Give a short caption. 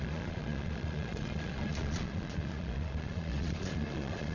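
Freight train of container flatcars rolling past at speed: a continuous low rumble with irregular wheel clacks over the rail joints and a faint steady high whine.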